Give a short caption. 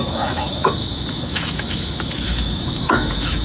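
Brake pads and their metal clips clicking and clinking against the caliper bracket as they are worked into place on a Kia Soul's front brake.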